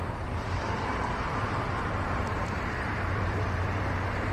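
Steady hum of city street traffic, passing cars blending into one continuous low noise.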